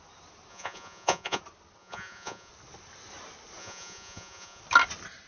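Small plastic clicks and taps as a 15 amp blade fuse is handled and pushed into a blade fuse block, with a sharper, louder click about five seconds in.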